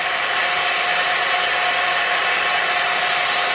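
Steady air hiss with a faint steady hum, the room tone of a clean room's ventilation.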